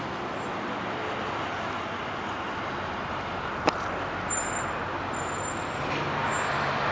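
Street traffic: a steady rush of cars and trucks driving past, with one sharp click about four seconds in.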